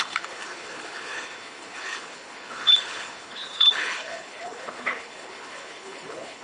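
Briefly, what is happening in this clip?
About eight sharp clicks at irregular intervals, some with a brief high-pitched ping, over a faint outdoor background.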